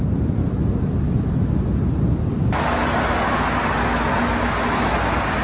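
Steady outdoor rumble and hiss with no clear single source, changing abruptly about two and a half seconds in to a brighter, hissier noise.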